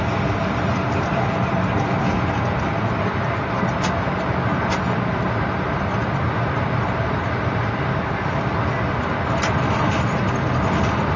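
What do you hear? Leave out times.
Steady running noise of a passenger train heard from inside the locomotive cab.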